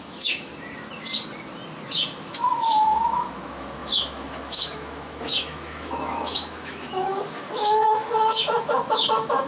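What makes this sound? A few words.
bird and chickens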